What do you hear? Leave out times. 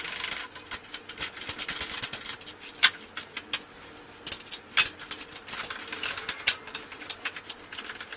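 Bolts being tightened into a wooden bed frame with a small hand wrench: a long run of quick, light metallic clicks and scrapes.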